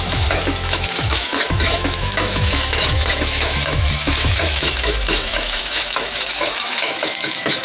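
Metal spatula scraping and clinking against a wok in quick, irregular strokes as sardine sisig is stir-fried, over a steady sizzle of frying oil.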